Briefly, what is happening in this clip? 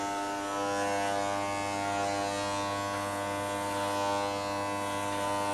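Corded electric hair clippers buzzing steadily as they shave hair off a man's head.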